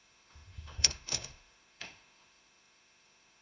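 Handling noise from the crocheted work and hook being moved: a short cluster of faint clicks and a low bump about half a second in, then one more click.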